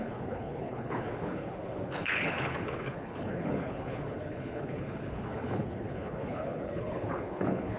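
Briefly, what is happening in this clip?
Steady murmur of many voices in a large hall full of pool tables, with a few sharp clicks of pool balls striking.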